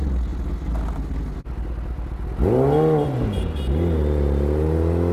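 Kawasaki ZX-10R's inline-four engine running at low revs, then a quick rev that rises and falls about two and a half seconds in, followed by a steadily rising pull as the bike accelerates.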